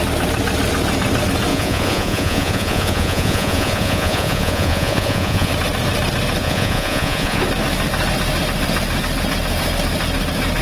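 Small internal-combustion engine of a miniature-railway 'Auto Truck' locomotive running with a steady rapid beat as it pulls away with its little coach.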